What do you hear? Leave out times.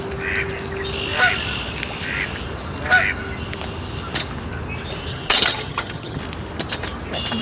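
Waterfowl calling.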